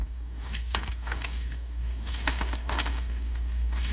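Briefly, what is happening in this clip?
Hands squishing and stretching slime, making sticky crackling and popping sounds.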